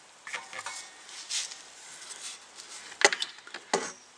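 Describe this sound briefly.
Handling noise from a plastic fluid bottle and its fill tube at a transfer case's fill hole while fluid is put in: rustling and light scraping with a few sharp clicks.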